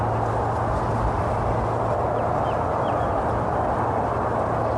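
Steady outdoor background noise with a low hum under it, and a bird chirping faintly a few times, short rising notes about halfway through.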